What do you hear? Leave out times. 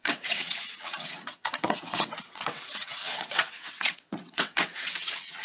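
Bone folder burnishing the score lines of heavy cardstock, with the card creased and folded along them: a long run of irregular papery scrapes and rubs with short pauses between strokes.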